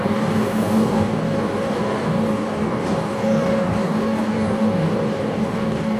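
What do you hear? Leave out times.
Boring machine turning a boring bar with cutting tools inside a bore in a thick steel plate, running with a steady machine hum.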